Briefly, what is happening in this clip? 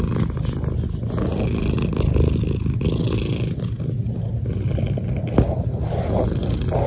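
Domestic cat purring steadily right at the microphone while being petted.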